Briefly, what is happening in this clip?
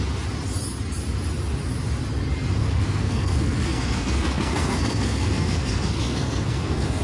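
Double-stack intermodal freight train rolling past: a steady low rumble of steel wheels on the rails, with scattered sharper clicks and rattles from the container well cars.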